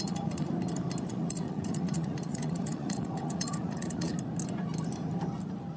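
Steady low hum of an idling engine, with many light metallic clicks of a spanner working the bolts on a truck differential's pinion flange. The hum drops briefly near the end.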